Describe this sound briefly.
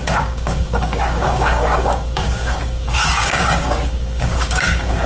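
Wooden spatula stirring a thick creamy sauce, scraping and rubbing against the bottom and sides of a pot in irregular strokes.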